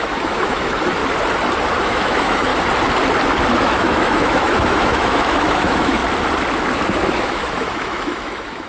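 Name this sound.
water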